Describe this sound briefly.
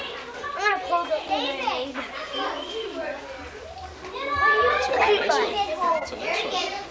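Kindergarten children's voices chattering and calling out over one another, several high voices at once.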